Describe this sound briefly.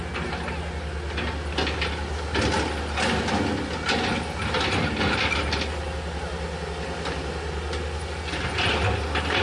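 Tracked hydraulic excavator working a soil slope: its diesel engine runs with a steady low hum while the bucket scrapes the earth and its linkage gives irregular metallic clanks.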